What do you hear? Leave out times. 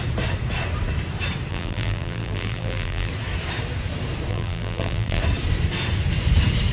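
Freight cars of a mixed freight train rolling past on a curve: steel wheels rumbling and clacking over rail joints.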